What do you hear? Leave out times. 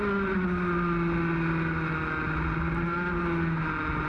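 Onboard sound of a 100cc two-stroke Formula A racing kart engine at part throttle, its pitch rising and falling in long swells through the corners.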